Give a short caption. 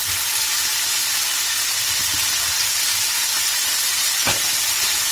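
Diced firm tofu frying in olive oil in a nonstick pan, with a steady sizzle.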